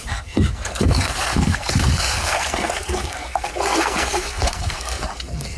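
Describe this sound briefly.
Wind buffeting the microphone and choppy water slapping against a small boat's hull, broken by several heavy knocks and thumps.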